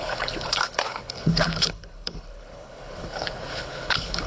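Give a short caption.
Kayak paddle dipping and splashing in a slow river.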